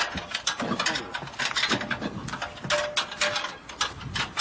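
Irregular metallic clicks and knocks of hand tools working on a walking tractor's fittings while bolts are put in.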